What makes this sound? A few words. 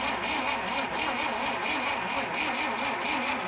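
engine cranking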